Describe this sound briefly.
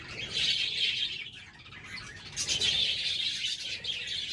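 Cockatiels squawking and chirping.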